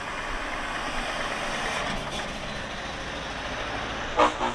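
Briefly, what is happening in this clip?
Lorries driving past with their horns sounding.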